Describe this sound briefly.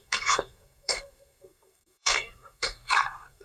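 Metal cutlery scraping and clinking on a ceramic plate as rice is scooped up, in about seven short, sharp strokes.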